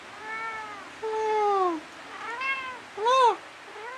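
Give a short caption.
Domestic cat meowing over and over, about ten short rising-and-falling meows, several in quick pairs.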